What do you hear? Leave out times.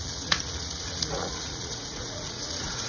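Chicken thighs frying skin side down in hot oil in an electric skillet: a steady sizzling hiss.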